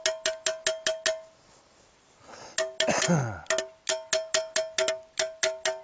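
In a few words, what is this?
metal container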